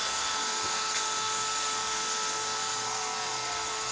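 Three stepper motors driven by a grblShield running grbl, turning together at a steady step rate on a G0 rapid move of the X, Y and Z axes, giving a steady whine made of several fixed tones.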